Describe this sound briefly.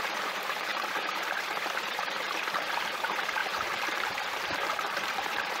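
Small spring creek running over rocks and spilling down a little cascade: a steady trickling, splashing babble.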